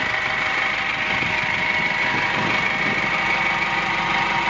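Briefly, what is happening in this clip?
Diesel engine of a GAZelle Next van idling steadily, heard from beneath the vehicle.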